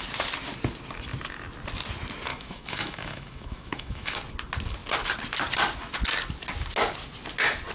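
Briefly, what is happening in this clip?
Paperboard retail box and its clear plastic window being pried open by hand: crinkling plastic and tearing, scraping card, in irregular sharp crackles and clicks.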